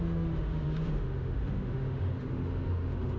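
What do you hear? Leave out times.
Lexus IS200's engine running at speed.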